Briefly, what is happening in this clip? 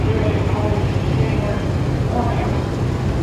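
Engines of slow-rolling Jeep Wranglers running in a steady low hum as they pass in a line, with people's voices talking over it.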